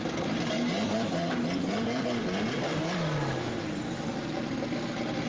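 Light 4x4 off-road race car engines revving as a car pulls away, the pitch rising and falling repeatedly, with one long drop in pitch about two and a half seconds in.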